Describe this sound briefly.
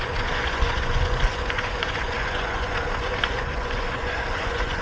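Wind buffeting the microphone of a bicycle-mounted camera, with the bicycle's road noise, while riding along a road.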